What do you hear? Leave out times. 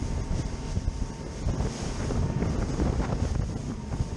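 Wind buffeting the microphone over the rush of spray and choppy water as a RIB runs at speed, with its engine running steadily underneath.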